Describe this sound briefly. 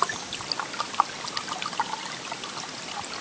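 A small, shallow stream trickling and plinking over stones, faint.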